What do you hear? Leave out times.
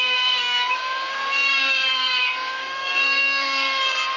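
Electric hand planer running continuously as it shaves a solid wood door frame. Its steady whine dips and rises slightly in pitch with each pass as the cutter takes load.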